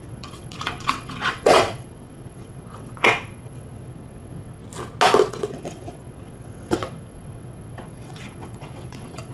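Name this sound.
dog claws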